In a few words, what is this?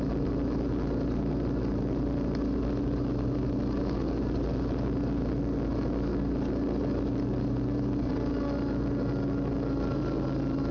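lawn mower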